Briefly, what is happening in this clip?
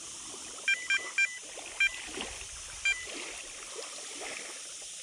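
Wind rumbling on the microphone while a fishing rod and reel are handled, with knocks and a few groups of short high pips.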